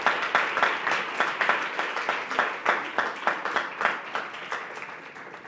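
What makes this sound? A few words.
applause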